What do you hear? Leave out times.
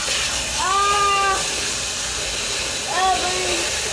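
Water spraying with a steady hiss that cuts off and comes back abruptly several times, with children's voices calling out in the quiet stretches between.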